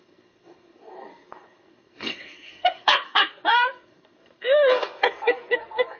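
Laughter in two runs of short, loud bursts, one about two and a half seconds in and one about four and a half seconds in, each burst falling in pitch.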